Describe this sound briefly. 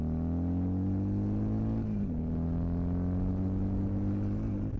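Buell motorcycle engine running steadily.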